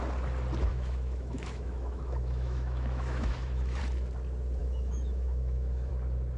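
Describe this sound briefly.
A sportfishing boat's engine humming steadily while the boat drifts.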